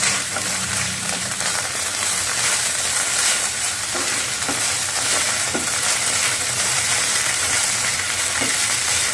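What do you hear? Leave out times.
Sliced okra frying in oil in a pan, with a steady sizzle, while a wooden spatula stirs it and now and then scrapes or taps the pan in short clicks.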